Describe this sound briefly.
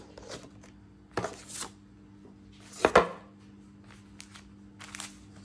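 A cardboard scarf box being opened and handled.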